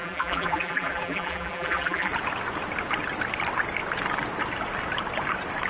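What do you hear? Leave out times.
Shallow stream trickling and babbling over stones, faint and steady, with many small quick splashes and drips.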